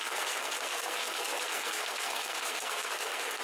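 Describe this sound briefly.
Boar-bristle shaving brush scrubbing shaving-soap lather over beard stubble: a faint, continuous crackly swishing made of many small ticks from the brush strokes.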